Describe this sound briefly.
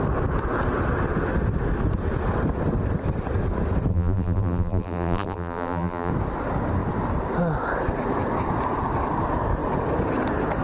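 Wind rushing over an action camera's microphone together with the rolling noise of a KTM Ultra Ride mountain bike's tyres on a paved path. Loud and steady.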